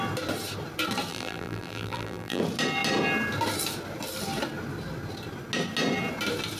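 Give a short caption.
Metal skimmer spoon scraping across a steel tray and clinking against the rim of an aluminium pot as soaked rice is scooped into boiling water.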